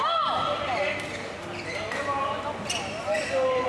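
Indoor badminton hall during play: short squeals of court shoes on the floor and voices, with a few sharp knocks of racket on shuttlecock, one near the end.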